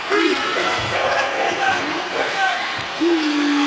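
Arena sound of a college basketball game in play: sneakers squeaking on the hardwood court and a ball being dribbled, over crowd noise. About three seconds in, a steady low held tone begins and carries on.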